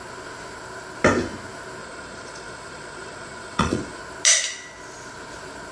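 Plums being halved and pitted by hand: a dull knock about a second in and a double knock a little later. Then a plum stone drops into a stainless steel bowl with a sharp clink that rings briefly.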